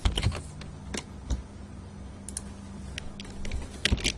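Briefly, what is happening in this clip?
Typing on a computer keyboard.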